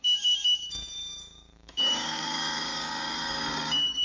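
5-inch FPV quad's brushless motors, driven by a 4-in-1 ESC, first play a run of short high beeps, then whirr steadily for about two seconds and stop, ending with another high beep. One motor is dead, which the owner hopes is only a bad cable connection between flight controller and ESC rather than a faulty ESC.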